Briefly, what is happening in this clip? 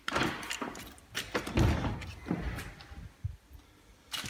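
A BMW M4's door being opened: scattered clicks and rustles.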